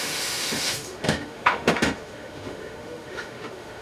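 Bathroom sink tap running briefly for about the first second, then a few sharp knocks.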